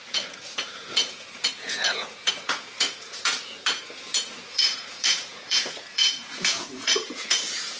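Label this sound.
wok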